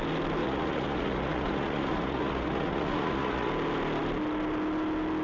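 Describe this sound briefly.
40 hp Mercury outboard motor running at speed.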